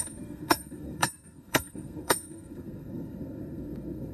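Hand hammer forging a hot railroad spike on a steel anvil: five ringing blows about two a second, stopping about two and a half seconds in.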